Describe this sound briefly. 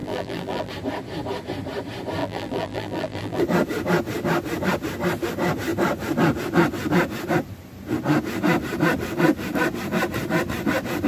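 Hand saw cutting wood with steady, rapid back-and-forth strokes.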